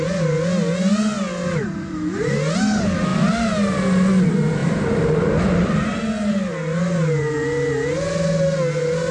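iFlight Nazgul Evoque F5 5-inch FPV quadcopter's brushless motors and propellers whining, the pitch rising and falling constantly with the throttle. Heard from the onboard camera, with air rushing past.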